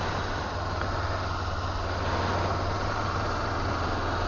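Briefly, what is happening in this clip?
Honda 400X motorcycle's parallel-twin engine running steadily under way, with wind and road noise.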